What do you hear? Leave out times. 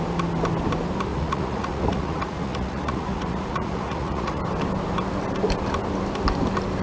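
Electric bow-mount trolling motor running with a low steady hum that shifts slightly in pitch.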